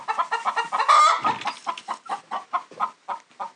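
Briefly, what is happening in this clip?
A hen clucking over and over in quick short clucks, with a few longer drawn-out calls among them: a hen on the nest before laying, wanting to be left alone.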